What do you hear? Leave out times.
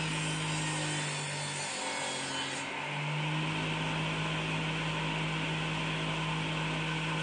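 Circular saw bench running with a steady motor hum as its large blade cuts tenons in linden-wood door stiles fed through on end.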